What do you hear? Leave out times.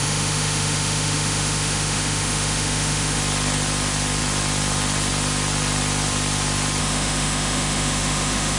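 Steady static hiss with a low, unchanging electrical hum beneath it, and no speech: the recording's own noise floor.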